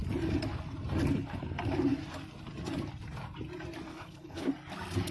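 Bottom-set gill net being paid out by hand over the side of a small wooden outrigger boat: a low swish and splash that comes in a rough rhythm about once a second, weakening toward the end, with a faint steady hum near the end.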